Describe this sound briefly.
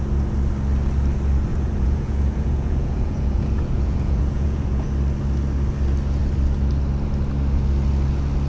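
Steady low engine hum.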